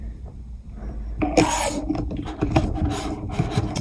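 Blanket fabric rubbing and rustling close against the microphone in uneven scrapes, starting about one and a half seconds in.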